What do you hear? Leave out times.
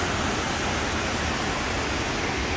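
Burney Falls, a tall waterfall with many streams pouring off a rock face into its plunge pool, making a steady, even rush of falling water.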